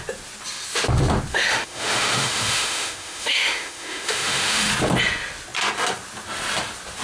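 Heavy 12-volt 200 amp-hour battery being set down and shifted into place on a plywood floor: a series of dull thumps and knocks, the loudest thud a little under a second in.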